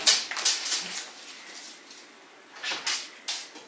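Two small dogs sniffing and licking at a raw meat bone held out by hand, in a few short bursts during the first second and a half and again about three seconds in.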